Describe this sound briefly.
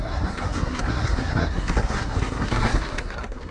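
Orbea Rallon enduro mountain bike descending a rough, rocky trail at speed, heard from an onboard camera: tyres crunching over dirt and stones, with rapid rattles and knocks from the bike.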